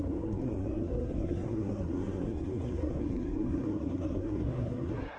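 An F1H2O racing powerboat's outboard engine, a Mercury two-stroke V6, running hard at a steady high pitch, heard from on board over a rough rush of noise. The engine sound cuts off abruptly a little before the end.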